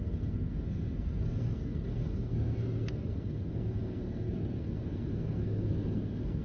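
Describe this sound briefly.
Steady low rumble of a Boeing 737-900 heard from inside the cabin as the jet rolls along the ground, its CFM56 engines at low thrust, with a faint steady high whine over it.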